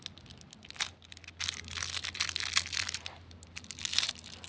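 Scissors snipping open a small clear plastic pouch, with the thin plastic crinkling and rustling in the fingers. There is a sharp snip about a second in, then a longer stretch of crinkling.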